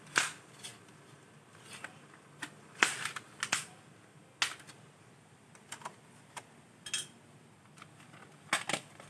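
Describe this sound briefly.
Irregular sharp plastic clicks and knocks of a CD jewel case and video CD being handled: a disc pressed off its centre hub and the case clattering, opening and shutting.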